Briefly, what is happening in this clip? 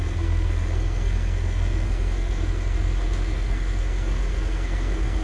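Dennis Trident double-decker bus's diesel engine and transmission under way, heard from the upper deck.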